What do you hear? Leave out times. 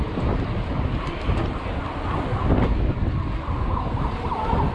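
Wind buffeting a handlebar-mounted action camera's microphone as a mountain bike is ridden over brick paving, with knocks and rattles from the bike.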